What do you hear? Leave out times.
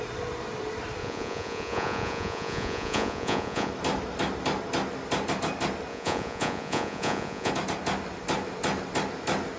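CNC electric servo turret punch press. A steady machine hum with a few short hisses runs for the first part.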